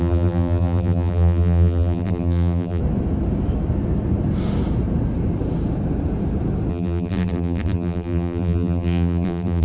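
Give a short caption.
Steady low rumble of a coach's engine and road noise heard from inside the passenger cabin.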